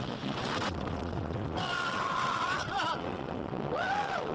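Roller coaster ride heard from a rider's seat: a steady rush of wind on the microphone with the train's rumble, over which riders scream: a long held scream about two seconds in, a short wavering one around three seconds, and a scream that rises and falls near the end.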